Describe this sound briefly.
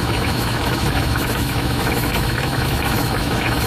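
Spicy rabokki broth bubbling in a frying pan with a steady crackle.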